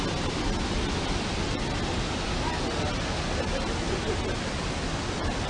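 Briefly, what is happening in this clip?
Steady rushing of water from a creek's cascades and small waterfalls flowing through a rock gorge.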